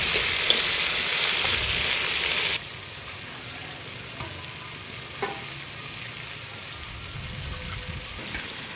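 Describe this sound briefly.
Oil sizzling hard in a wok as chopped ingredients fry, with the scrape and click of a spatula stirring against the pan.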